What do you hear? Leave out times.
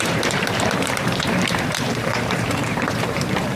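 Open-air youth soccer match.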